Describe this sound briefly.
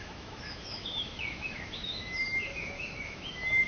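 Forest ambience of birds singing.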